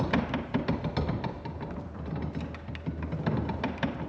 Planetarium-Eise Eisingastraat, Franeker, Nederland - planetarium-the works
Franeker is a very old town that used to have a planetarium. Eise Elsinga was a son of a poor wool woolcomber. Although he was very intelligent, he was not aloud to go to nschool: he had to work. In his free hours he studied mathematics and astronomics. At the age of 15 he published a 650 pages book on mathematics and in 1774-1781 he build a planetarium in his living roomn. It is a wonderfull constructuion of our solar system and very very accurate for many centuries by now.
This is the sound of the heart of the mechanism. The clockwork
Fryslân, Nederland, 26 October 2015, 16:59